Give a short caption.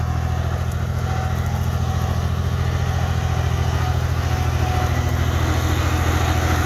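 Tractor diesel engine running steadily while it drives a mounted reaper cutting standing wheat.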